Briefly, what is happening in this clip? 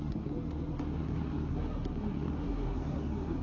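Superbike engine running at a steady, even speed without revving.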